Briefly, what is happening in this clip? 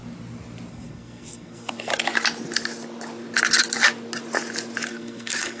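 Eyewear packaging being handled: a few light taps and clicks.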